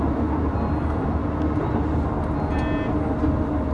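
Keisei 3700 series electric train running at speed, heard from inside the front cab: a steady rumble of wheels on rail. A brief high ringing tone sounds about three seconds in.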